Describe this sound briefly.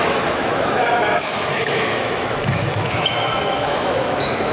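Badminton play in a large, echoing sports hall: sharp racket strikes on the shuttlecock and thuds of footfalls on the court floor come again and again, over a steady murmur of voices.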